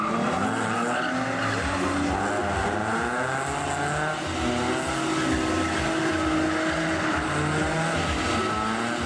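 BMW drift car's engine revving hard, its pitch rising and falling over and over while the rear tyres spin and squeal through donuts.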